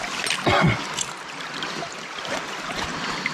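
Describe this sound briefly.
Shallow stream water running and trickling around a landing net while a trout is unhooked in it.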